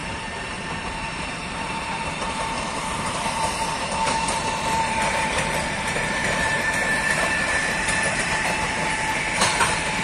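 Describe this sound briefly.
An EP20 electric locomotive and its long passenger train rolling past as they arrive at a station, wheels clicking steadily over the rail joints.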